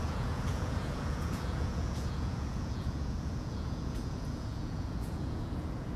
Portage Park, Chicago, IL, USA - Summer evening soundscape in Jefferson Park, Chicago
Cicadas, traffic, planes and kids are audible in this summer evening soundscape from the Jefferson Park neighborhood, Chicago, Illinois, USA.
2 x Audio Technica AT3031, Sound Devices 302, Tascam DR-40.